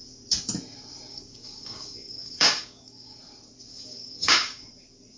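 A chef's knife chopping a pineapple spear into chunks on a plastic cutting board: four sharp knocks a second or two apart, the first a quick double. A faint steady high-pitched whine runs behind them.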